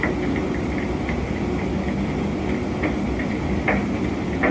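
Distant tanker-truck fire: a steady low rumble with scattered light ticks, and two sharper pops near the end.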